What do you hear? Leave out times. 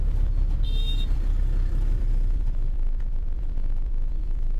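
Steady low rumble of a moving bus heard from inside its cabin, amid dense motorbike and car traffic.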